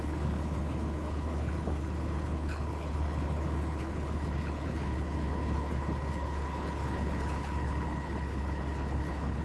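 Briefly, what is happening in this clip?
Engine and drivetrain of a WW2-era military vehicle running steadily, heard from inside the vehicle as it drives.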